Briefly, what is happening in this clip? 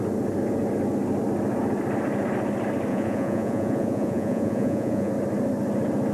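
Steam locomotive working hard up a grade: a steady rumble of exhaust and running gear with sharp beats.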